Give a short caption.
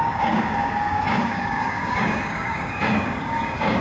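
GWR Castle class four-cylinder 4-6-0 steam locomotive 5043 moving off light engine.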